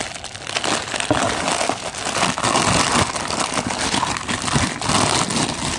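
Clear plastic wrapping bag crinkling and crackling as it is handled and pulled open, with crinkle-cut paper shred rustling, while a small cup is unwrapped.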